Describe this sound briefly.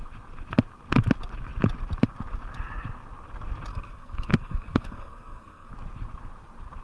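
Fuji Beartooth 27.5+ mountain bike rolling fast down a rough dirt trail: a steady rumble of the tyres on the dirt and wind, broken by frequent sharp knocks and clatter as the bike hits bumps.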